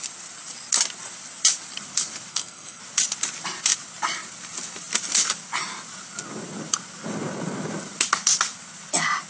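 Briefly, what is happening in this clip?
Dry sticks and branches snapping as they are broken by hand for firewood.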